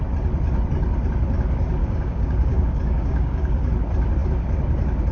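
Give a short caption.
Old car's engine idling steadily, picked up close by a camera mounted on its hood.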